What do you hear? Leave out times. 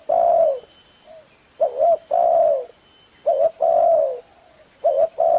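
Spotted dove cooing: a repeated short phrase of a few low coo notes.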